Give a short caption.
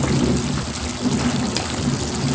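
Chicken pieces sizzling in a metal wok in their own released juices and oil, stirred with a wooden spatula.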